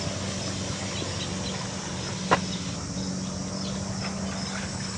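Battery-powered backpack sprayer's pump motor humming steadily while spraying, with one sharp click about two and a half seconds in.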